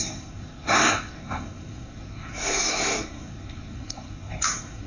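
A woman's soft breathing in a pause between sentences: a short puff of breath, then a longer breath drawn in about halfway through. Small mouth clicks follow near the end, just before she speaks again.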